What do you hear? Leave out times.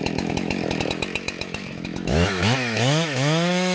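Chainsaw idling steadily.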